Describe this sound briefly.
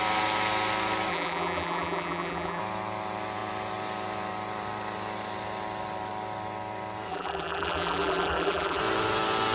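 Small unmanned crop-spraying helicopter's engine and rotor running steadily as it hovers low, a continuous drone made of many steady tones.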